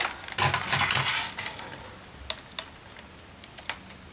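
Clear plastic packaging tray crinkling and clicking as it is handled, densest in the first second and a half. Then come a few separate sharp clicks as scissors are worked at the rubber bands holding the toy figure in the tray.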